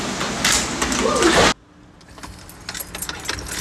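Clattering, jingling movement noise from someone on the move, cut off suddenly about two seconds in by a much quieter car interior with a few faint clicks.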